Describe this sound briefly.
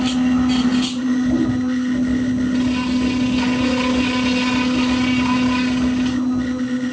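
Water-cooled spindle of an Onefinity Elite Foreman CNC router running with a steady hum while its bit cuts wood.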